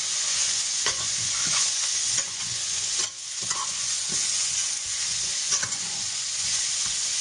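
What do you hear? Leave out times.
Food frying in hot oil in a stainless steel pan: a loud, dense sizzle that starts at once. A metal spatula stirs it, scraping and clicking against the pan.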